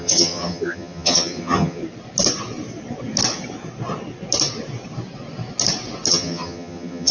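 Sharp clicks on a computer, roughly once a second, each a quick press-and-release double tick, with two close together near the end: repeated clicking to advance presentation slides that are not advancing.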